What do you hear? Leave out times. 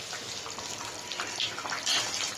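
Vermicelli cooking in boiling tomato broth in a metal pan, stirred with a spoon: a steady wet bubbling and sloshing, with a few light clicks of the spoon against the pan.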